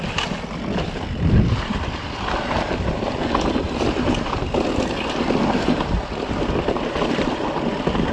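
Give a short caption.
Electric mountain bike ridden over rough dirt singletrack: wind noise on the microphone, tyres on dirt, and frequent knocks and rattles from the bike over bumps.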